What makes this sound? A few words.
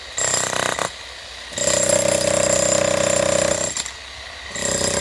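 demolition hammer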